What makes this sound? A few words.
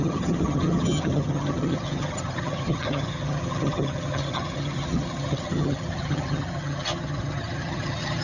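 backhoe loader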